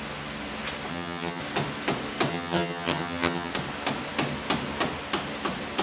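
Rubber mallet striking a steel punch held against a golf cart's front leaf spring mounting bolt, about three blows a second starting about one and a half seconds in, some with a short metallic ring. The blows drive out a bolt that is under a little spring pressure.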